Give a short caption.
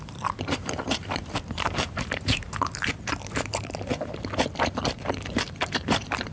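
Chewing a mouthful of fermented skate with pork and aged kimchi, giving a continuous run of crisp, wet crunches.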